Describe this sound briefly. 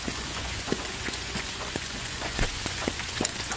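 Steady rain falling, with many separate drops striking close by in an uneven patter.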